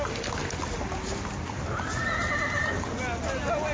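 Horses' hooves clopping irregularly as a group of horses walks, with one horse neighing for about a second, about two seconds in, over people talking.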